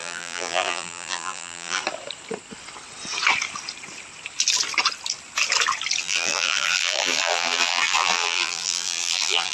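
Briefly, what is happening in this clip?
Shallow rocky stream trickling, mixed with scattered rustles and clicks.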